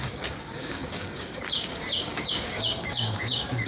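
A bird calling faintly: a run of about eight short, high notes, roughly three a second, each dropping slightly in pitch, starting a little under two seconds in.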